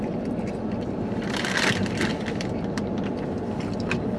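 Eating a burrito: scattered small clicks of chewing and handling, with one brief, louder rustle, like crushing, about two seconds in. Under it runs a steady low rumble.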